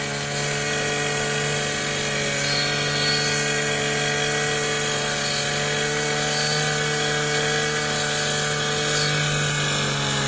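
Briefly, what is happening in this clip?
Petrol brush cutter engine running steadily at high revs while trimming grass.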